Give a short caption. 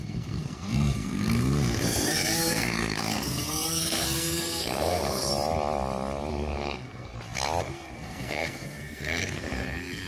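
Dirt bike engines revving up and down as the bikes ride the track, the pitch rising and falling with throttle and gear changes.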